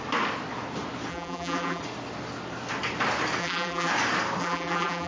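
A plastic ball rolling and rattling around a Bergan Turbo Track cat toy as cats bat it: two short rushes, then a longer run of rolling and knocks past the middle.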